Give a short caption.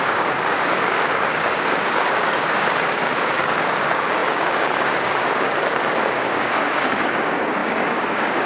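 Wind noise on the microphone at road speed over the steady low drone of a Honda Rebel 250's air-cooled parallel-twin engine cruising at a constant speed.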